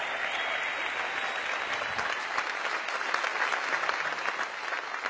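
Large audience applauding, a dense patter of many hands clapping that tapers off near the end.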